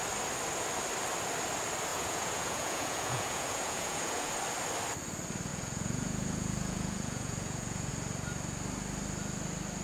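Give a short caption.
Insects singing in one steady, high-pitched drone.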